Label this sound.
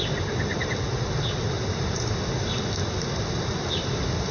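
sparrow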